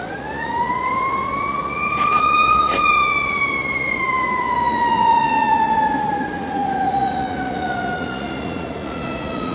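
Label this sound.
siren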